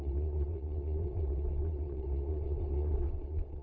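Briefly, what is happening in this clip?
Wind buffeting and road rumble on a handlebar-mounted camera on a moving bike: a steady, heavy low rumble with a few faint clicks.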